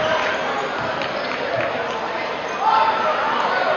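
A basketball being dribbled on a hardwood gym floor, a few separate bounces, over the chatter of spectators in the hall.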